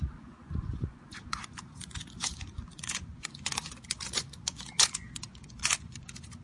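Thin plastic wrap crinkling and tearing as it is peeled off a toy surprise ball, a rapid irregular run of sharp crackles.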